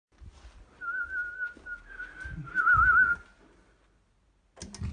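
A person whistling a short, high, nearly level phrase that breaks into a warbling trill near its end. A few sharp clicks and a low hum follow near the end.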